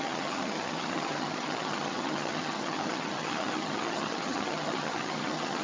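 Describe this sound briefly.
A shallow, rocky stream running: a steady, even rush of water.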